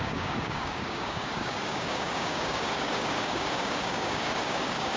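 Steady rushing noise of wind and river water at a stone quay, getting a little louder after about two seconds.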